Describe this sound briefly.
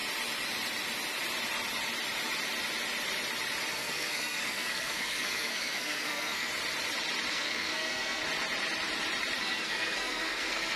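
Band sawmill running, its band blade cutting lengthwise through a block of teak: a steady whine over constant machine noise.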